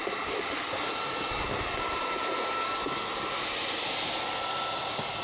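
Redroad 17 Lite cordless stick vacuum running steadily with its crevice nozzle on a car floor mat: a constant high motor whine over rushing suction air, with a few small ticks.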